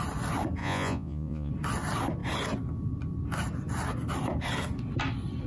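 A kitchen knife slicing an orange bell pepper into thin rings on a cutting board: a series of short crisp cuts, several ending in a light tap of the blade on the board, about one every half second to second.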